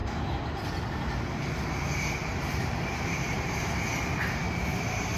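Diesel fire engine (a 2019 Pierce Impel pumper) idling with a steady low rumble in the station bay. A faint, steady high whine joins about two seconds in.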